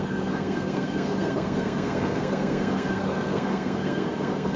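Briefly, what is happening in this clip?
Motorboat engine running steadily at speed, with the wake's water churning and rushing.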